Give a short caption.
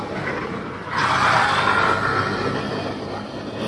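Motorcycle riding through town traffic: steady engine and road noise.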